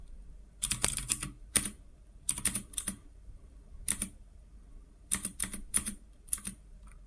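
Computer keyboard being typed on: short runs of key clicks separated by pauses of about half a second to a second, as commands are entered one after another.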